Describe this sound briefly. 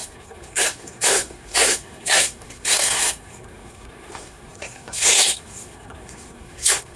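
Collage paper being handled.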